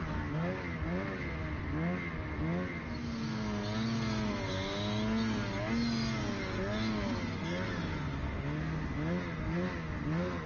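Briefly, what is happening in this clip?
Snowmobile engine under way, its pitch rising and falling as the throttle is worked.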